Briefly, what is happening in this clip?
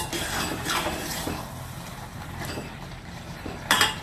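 A metal spoon scraping and knocking against a stainless steel pot while stirring a thick chicken masala.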